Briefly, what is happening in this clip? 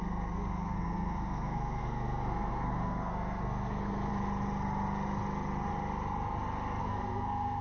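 A steady motor hum: a low drone with a higher held tone above it, running evenly without pauses.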